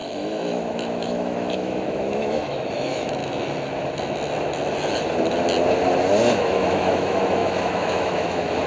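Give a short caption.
Two-stroke dirt bike engine heard from on board while riding a trail, repeatedly revving up and dropping back as the throttle is worked.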